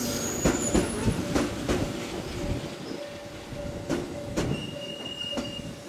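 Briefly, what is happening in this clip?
Japanese level-crossing alarm ringing in a fast, even repeating ding throughout, as a JR 205-3100 series electric train pulls into the station.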